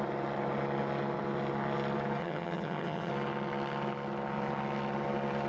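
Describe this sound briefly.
Helicopter flying overhead with a slung work basket, its rotor and turbine making a steady drone.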